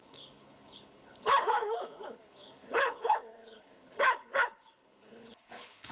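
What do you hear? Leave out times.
A dog barking in short bouts.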